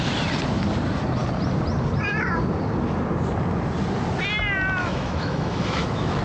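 Cat meowing twice: a short meow about two seconds in, then a longer meow that wavers in pitch about four and a half seconds in.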